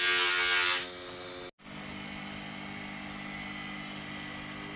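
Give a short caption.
Electric buffing wheel running with a hammered brass lamp shade pressed against it for polishing: a steady motor hum with strong hiss.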